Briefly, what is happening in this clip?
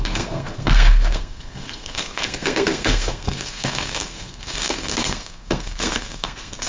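Plastic shrink-wrap film being torn and peeled off a cardboard box, crinkling.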